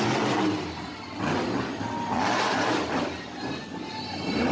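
Monster truck engine revving hard in about four loud bursts, roughly a second apart, during a freestyle run.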